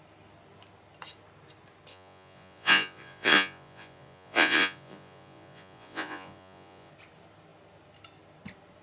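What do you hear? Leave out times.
Vegetable peeler scraping strips of skin off a daikon radish in quick irregular strokes.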